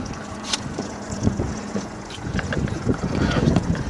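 Wind buffeting the microphone and water slapping a small boat's hull while a spinning reel is cranked in against a hooked fish, with scattered light clicks. A low steady hum stops about halfway through.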